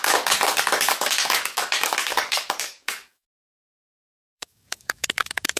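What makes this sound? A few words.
applause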